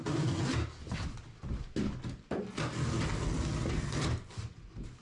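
Large cardboard shipping box being cut open and pulled apart by hand: repeated scraping, rustling and tearing of cardboard with a few knocks, the sharpest just after the start, easing off near the end.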